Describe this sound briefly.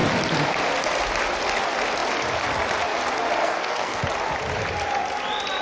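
Crowd applauding, many hands clapping, the clapping slowly dying down.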